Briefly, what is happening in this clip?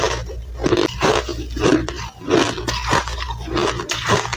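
Close-miked biting and chewing of powdery refrozen matcha ice.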